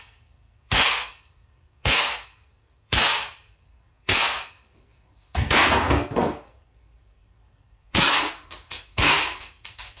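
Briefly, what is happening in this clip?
Gas blowback airsoft Desert Eagle pistol firing a long string of sharp shots.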